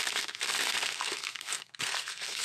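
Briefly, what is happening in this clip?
Brown paper bag being cut with scissors.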